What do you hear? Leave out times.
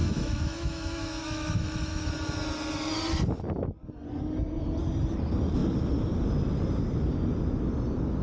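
Parrot Anafi quadcopter hovering close by: a steady multi-toned whine from its propellers with slight wavers in pitch, over low wind rumble on the microphone.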